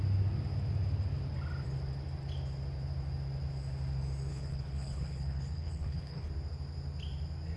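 Crickets trilling steadily, with a few short bird chirps, over a low rumble of distant road traffic.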